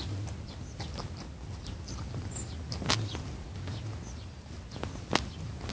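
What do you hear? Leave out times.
Dog gnawing a bone.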